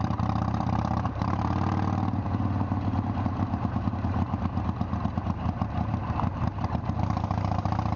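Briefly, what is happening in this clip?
Harley-Davidson Sportster's air-cooled V-twin engine running steadily at low road speed, heard from a camera mounted on the handlebars.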